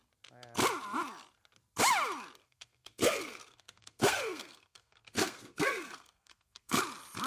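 A hand-held power ratchet run in about eight short bursts, roughly one a second, as bolts come out of a transmission case. Each burst starts sharply with a hiss, and its whine falls as the tool spins down.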